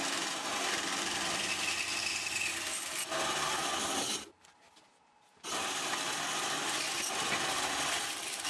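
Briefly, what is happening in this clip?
Benchtop bandsaw cutting through the welded plastic case of a battery pack, with a steady motor hum under the noise of the cut.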